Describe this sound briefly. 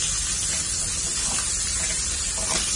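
Fish frying in a pan of oil, a steady sizzle, with irregular light knife taps on a plastic cutting board as shallots are sliced.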